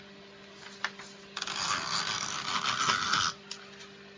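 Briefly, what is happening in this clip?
Paper being slid and lifted on a cutting mat.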